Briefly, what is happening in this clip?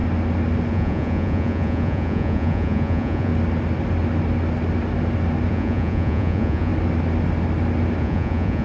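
Steady cabin noise inside a Boeing 737-800 in flight, heard at a window seat over the wing: the constant rush of air and the drone of its CFM56-7B turbofan engines, with a low hum and a steady tone running through it.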